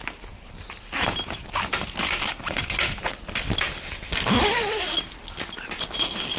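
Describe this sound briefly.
Rustling and clicking of the karakat's camouflage fabric tent being handled at close range.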